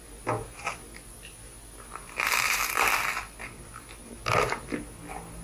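Crusty homemade bread being bitten and chewed, the crust crunching: a couple of small crunches, then a long loud crunch about halfway through and another sharp crunch near the end.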